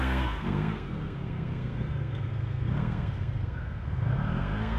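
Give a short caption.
LS6 V8 swapped into a Nissan Patrol, running continuously and blipped and revved several times, its pitch rising and falling in swells.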